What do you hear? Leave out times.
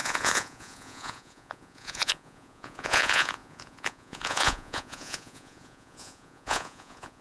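Plastic cling film on a bento box being crinkled and pulled off by hand.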